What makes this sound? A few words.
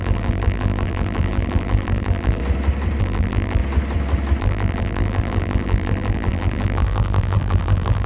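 diesel engine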